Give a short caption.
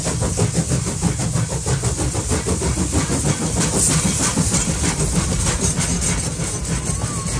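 A train running: a fast, even beat over a steady low rumble.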